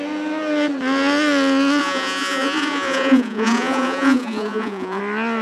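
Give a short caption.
Triumph 675 three-cylinder motorcycle engine in a Piaggio Ape Proto three-wheeler, revving hard around a snow track. The revs climb and fall repeatedly through the corners.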